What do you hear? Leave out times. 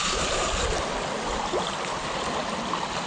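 Shallow creek water running steadily over rocks.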